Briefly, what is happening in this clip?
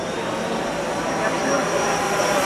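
Voices of a walking crowd in a street, with a motor vehicle passing close by.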